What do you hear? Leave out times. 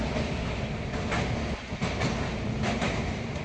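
Passenger train running across a truss bridge, heard from inside the carriage: a steady rumble of wheels on the rails with repeated clacks over the rail joints.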